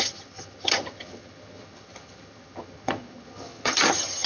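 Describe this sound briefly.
A sheet of printer paper, an order invoice, being unfolded and handled.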